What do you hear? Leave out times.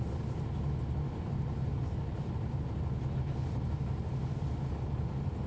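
Steady low drone of a 2011 NABI 416.15 (40-SFW) transit bus's Cummins ISL9 diesel engine, heard from inside the passenger cabin, holding an even pitch with no revving.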